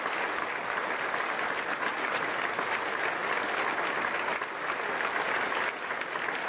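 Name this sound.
applause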